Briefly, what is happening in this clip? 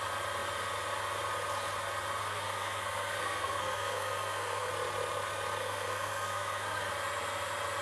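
Mini lathe running steadily, a constant motor whine with its gear noise, while a homemade carbide-tipped 6 mm boring bar cuts inside a hard steel tube.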